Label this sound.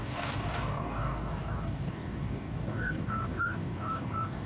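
rooster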